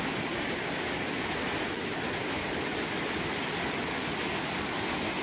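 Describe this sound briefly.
Mountain creek water cascading over rock ledges and small waterfalls: a steady, full rush of white water.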